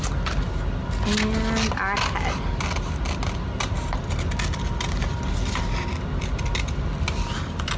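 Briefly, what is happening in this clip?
Scissors cutting paper, a long run of short, irregular snips as a circle is cut out.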